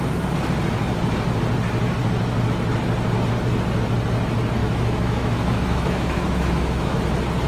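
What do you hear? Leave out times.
Homemade crank-and-flywheel machine driven by a 12 V electric motor, running steadily with its spinning flywheel, crank linkages and small 24 V scooter motors turning as generators: a continuous mechanical whir over a low hum.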